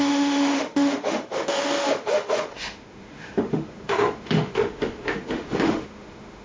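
Cordless drill-driver running in short bursts, whirring as it drives screws into plywood. Then, from about three seconds in, a string of about ten sharp ratcheting clicks as one-handed bar clamps are squeezed tight.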